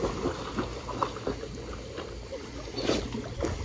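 Vizsla puppy paddling through a swimming pool: light splashing and lapping of water.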